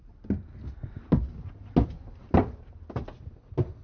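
Footsteps climbing a steep staircase: about six separate thuds, a little over half a second apart.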